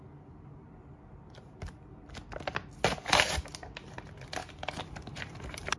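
A sheet-mask packet being torn open and crinkled by hand, a run of crackling rustles with the loudest burst about three seconds in, stopping abruptly near the end.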